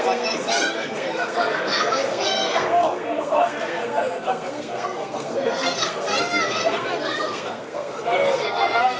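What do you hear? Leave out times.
Several voices shouting and calling out at once across a football pitch, overlapping and indistinct.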